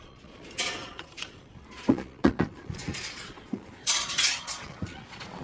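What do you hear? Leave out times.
Cattle eating grain from a feed trough: irregular crunching and rustling as they chew and push their noses through the feed.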